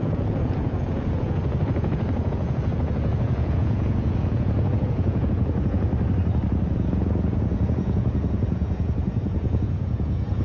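Formation of military helicopters, including tandem-rotor CH-47 Chinooks, flying low overhead: a loud, continuous rapid beating of rotor blades that swells in the middle and eases off near the end as they pass.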